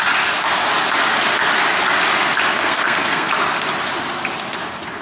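Congregation applauding: many hands clapping together. It swells up just after the start, holds steady, and fades out toward the end.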